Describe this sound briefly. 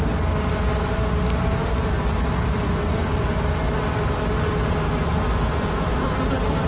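Honey bees buzzing around an open hive: a steady hum.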